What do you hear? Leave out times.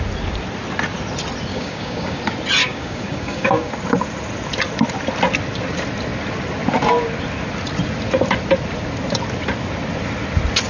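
Water sloshing and splashing in a large aluminium pot.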